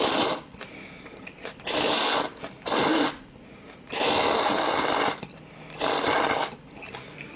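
Jjamppong noodles slurped from the bowl with chopsticks, five separate slurps with short pauses between them, the longest about a second long.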